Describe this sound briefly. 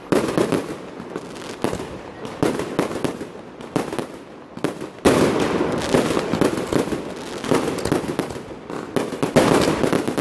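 Fireworks display.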